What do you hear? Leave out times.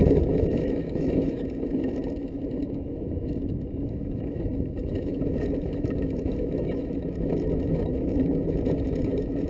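A mountain bike ridden fast down a dirt trail: rushing noise and the rattle and scrape of the bike and tyres over rough ground, with knocks from bumps.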